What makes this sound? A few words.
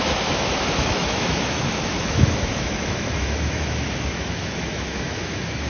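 river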